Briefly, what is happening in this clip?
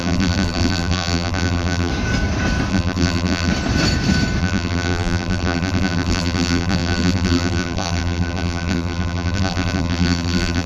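Freight cars of a slow mixed freight train rolling past: a steady rumble of steel wheels on rail, with a few sharp clanks scattered through it and a thin steady high tone underneath.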